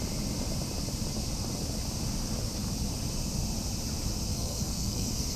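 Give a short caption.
Steady outdoor background noise: a low rumble of wind on the microphone under a steady high hiss, with no distinct events.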